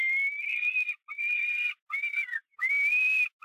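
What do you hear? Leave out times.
Peregrine falcon chicks begging at a feeding.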